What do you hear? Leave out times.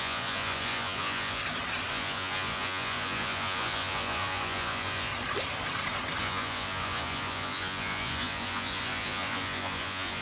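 Steady rush of water running into a garden koi pond.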